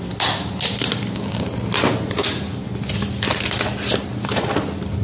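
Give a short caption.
Plastic shrink-wrap seal on a new iPhone 7 box crinkling and tearing as it is broken open.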